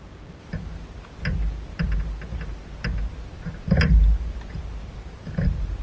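Tennis ball bouncing on a hard court: a handful of sharp knocks at uneven intervals, the loudest about two-thirds through, over a low wind rumble on the microphone.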